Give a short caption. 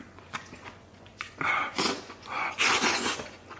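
A man chewing and biting mouthfuls of rice mixed with braised pig trotters and pickled cabbage, close to the microphone.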